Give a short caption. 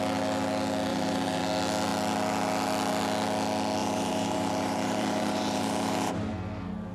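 Cruise ship's horn, the MS Europa 2 answering another ship's horn salute.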